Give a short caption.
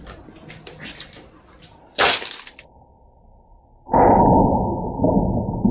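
Sharp impacts and breaking sounds as liquid-filled plastic bottles are struck and burst, with scattered clicks between them.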